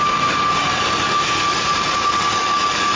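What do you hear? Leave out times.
Intercity train hauled by an electric locomotive approaching and running along the platform.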